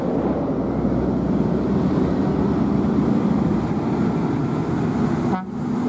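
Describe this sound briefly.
Mercedes-Benz Actros heavy-haul tractor trucks pulling loaded lowbed trailers past at close range, diesel engines running over tyre and road noise.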